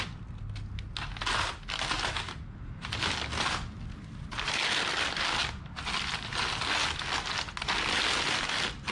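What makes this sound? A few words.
packing paper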